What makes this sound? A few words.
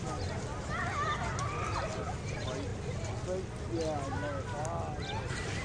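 voices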